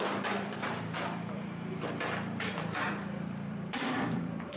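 Footsteps crunching on a gritty concrete floor, then a single sharp shot just under four seconds in from a pump-action airsoft shotgun fired at a target; the shot misses.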